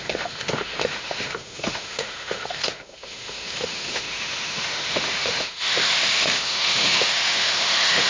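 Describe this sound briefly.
Fried tofu and vegetables sizzling in soy-based sauce in a non-stick wok while two wooden spatulas stir and toss them, with scraping and light clicking of the spatulas against the pan.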